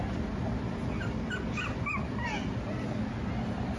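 Pomeranian puppy whimpering: a quick run of about five short, high whines, some falling in pitch, starting about a second in. A steady low hum lies underneath.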